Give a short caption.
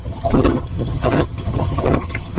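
Close-mic biting and chewing of a paste-coated stick of eating chalk: a dense, continuous run of crisp crunches.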